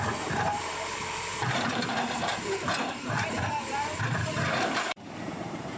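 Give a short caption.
A backhoe loader's diesel engine running steadily over a continuous rush of water pouring over a tank's weir.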